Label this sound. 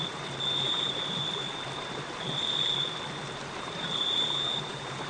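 crickets and river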